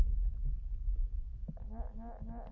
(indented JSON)
{
  "title": "Mar Lodge Estate, Braemar, UK - hiding",
  "date": "2022-06-09 16:34:00",
  "latitude": "56.99",
  "longitude": "-3.55",
  "altitude": "385",
  "timezone": "Europe/London"
}